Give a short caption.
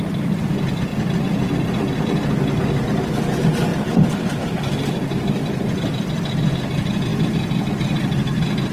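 A 1959 Ford Thunderbird's V8 running steadily as the car drives, heard from inside the cabin, sounding smooth.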